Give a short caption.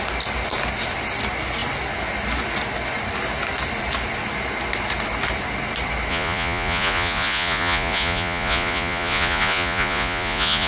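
Photocards being slid in and out of plastic binder sleeves: irregular crinkling and rustling of plastic with scattered small clicks.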